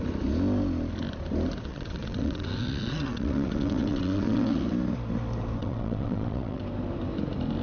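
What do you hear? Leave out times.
Dirt bike engine running at low trail speed.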